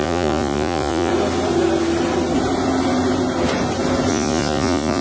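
Amphibious pontoon excavator's diesel engine running steadily at an even pitch.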